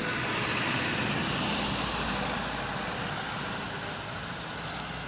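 A road vehicle running past: a steady rush of tyre and motor noise that swells a second or two in and then eases off.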